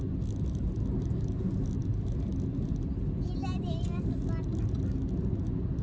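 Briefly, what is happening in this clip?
Steady low road and engine rumble inside a moving car's cabin.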